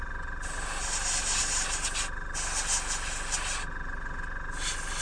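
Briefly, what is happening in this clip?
Gravity-feed airbrush spraying paint: a steady hiss of air cut off and restarted about a dozen times in short breaks as the trigger is released and pressed again. A steady thin tone and a low hum run underneath.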